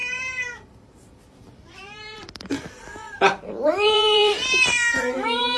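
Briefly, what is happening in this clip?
Tabby cat meowing repeatedly: a run of drawn-out meows, about six in all, one after another. The later ones come louder and closer together.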